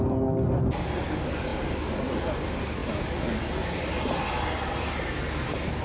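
Boeing 727 jet engines: a loud, steady droning tone that breaks off suddenly about half a second in, followed by a steady, quieter jet roar with hiss as the airliner approaches. A few sharp clicks come near the end.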